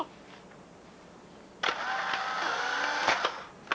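A small motor whirring for about a second and a half, starting about halfway through, then cutting off.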